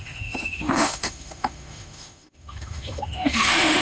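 A few sharp chops of a hand fodder cutter's blade through green fodder onto its wooden block. About two and a half seconds in, water is poured from a metal lota into an aluminium pot, splashing and growing louder near the end.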